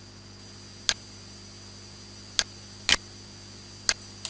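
Computer keyboard keys pressed one at a time, five or six separate sharp clicks spaced about a second apart, the last two close together.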